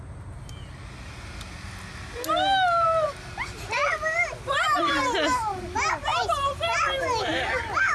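Small children squealing with excitement: high-pitched wordless cries that sweep up and down in pitch, starting about two and a half seconds in and repeating many times. Before that there is only a faint steady hiss.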